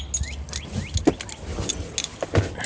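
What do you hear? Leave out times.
A bunch of keys jangling and clicking as someone opens a pickup truck's door, climbs into the cab and reaches for the ignition.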